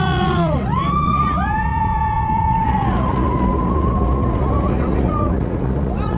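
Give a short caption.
Riders on a B&M hyper coaster screaming and yelling in several long, arching screams.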